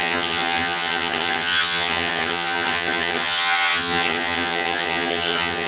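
Makita HP2040 corded hammer drill running in high gear with the hammer action off, boring through wood with a spade bit. The motor whine wavers up and down in pitch as the bit bites and loads the motor.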